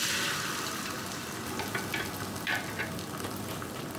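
Beaten egg poured into a frying pan of well-heated oil, sizzling loudly as it hits and settling into a steady, quieter sizzle as it spreads. A few light clicks come about two to three seconds in.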